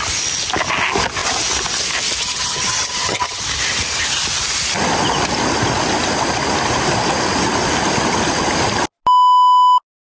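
Rustling and footsteps of hikers walking through tall talahib grass, a dense steady hiss, for about nine seconds. Then, after a brief break, a loud steady high test-tone beep from a colour-bar test card sounds for under a second and cuts off suddenly.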